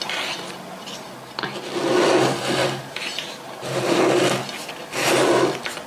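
A ceramic plate being turned by hand on a wooden tabletop, scraping softly across the wood in three short passes.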